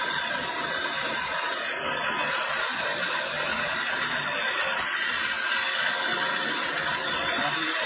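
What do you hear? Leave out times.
Motor-driven spindle spinning a small grinding bit, with onyx marble pressed against it: a steady, hissing grind.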